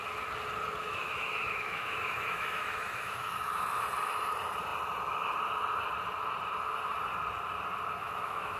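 Märklin H0 DB VT 11.5 TEE multiple-unit model running on metal track: a steady whir of motor and wheels on the rails, a little louder about halfway through as the power car passes.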